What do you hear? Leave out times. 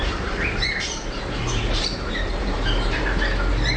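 Rose-ringed (Indian ringneck) parakeet squawking in short calls over and over.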